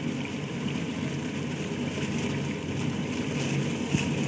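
Beef frying in oil with crushed red chilli in an open pressure cooker pot: a steady hiss over a low rumble, with one light knock near the end.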